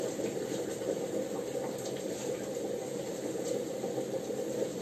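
Water at a full boil in a stainless electric kettle, with taioba stalks and leaves in it: a steady low bubbling rumble.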